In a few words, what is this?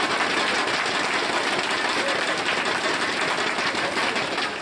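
crowd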